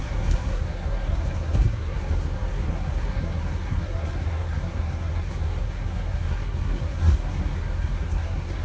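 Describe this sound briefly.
Steady low engine and road rumble inside an Alexander Dennis Enviro400 MMC double-decker bus on a Scania chassis, heard from a passenger seat, with a few short knocks and rattles from the body.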